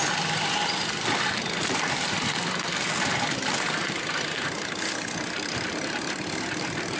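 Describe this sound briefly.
Bicycle riding from asphalt onto a dirt woodland path, a steady rolling noise of tyres and movement.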